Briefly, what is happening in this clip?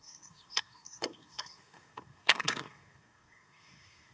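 Handling noises as a tench is lifted out of a landing net by hand: sharp knocks and rustles of the net.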